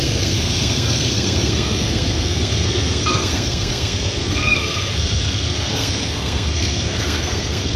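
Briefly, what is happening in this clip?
Loaded grain train passing close by.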